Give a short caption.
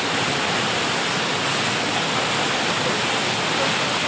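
A steady, unchanging rushing noise with no distinct events.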